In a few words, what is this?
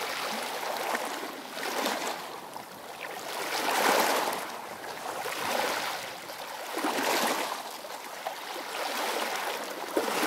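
sea waves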